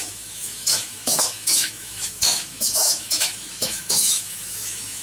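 Spatula scraping round an iron kadai, stirring chicken pieces with ground pepper masala, about two strokes a second, over the steady sizzle of the chicken frying on a high flame.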